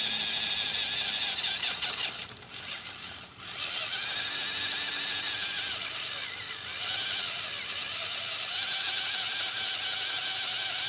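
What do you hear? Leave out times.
RC scale crawler's electric motor and geared drivetrain whining as it crawls up a steep slope, the pitch rising and falling with the throttle.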